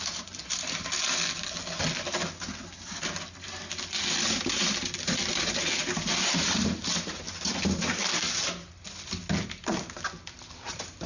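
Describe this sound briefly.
Corrugated cardboard boxes being broken down by hand: scraping, rustling and tearing of the cardboard as it is cut, bent open and folded flat, with several thumps as pieces knock against each other and the concrete floor.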